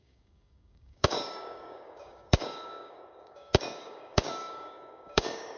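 Seven shots from a 9mm Smith & Wesson M&P Shield pistol, each followed by the ring of the steel targets it hits. The first shots come a little over a second apart and the last few more quickly.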